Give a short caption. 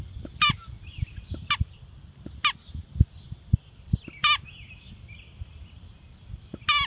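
Squeaky rubber ball being chewed by a large dog: short, high squeaks, about twenty of them at an uneven pace.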